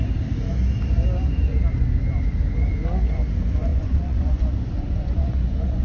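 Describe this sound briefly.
Roadside ambience: a steady low rumble of vehicle engines and passing road traffic.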